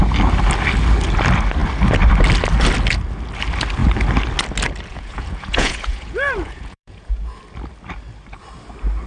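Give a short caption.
Seawater sloshing and splashing around an action camera at the surface.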